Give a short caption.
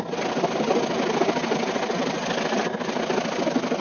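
Hand pruning saws cutting through logs.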